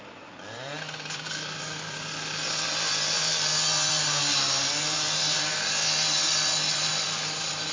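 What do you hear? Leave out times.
Firefighter's power cut-off saw cutting into the metal of a burned-out car.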